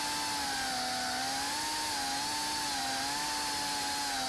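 Brushless motors and propellers of a GEPRC Cinelog 35 ducted cinewhoop FPV drone, picked up by its onboard camera, running with a loud, steady whine at near-constant throttle. The pitch wavers gently and steps up slightly near the end.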